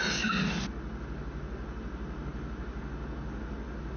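Laughter dying away within the first second, then a steady low hum of room tone.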